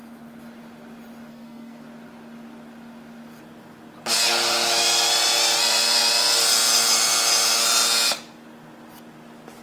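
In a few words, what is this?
rotary grinder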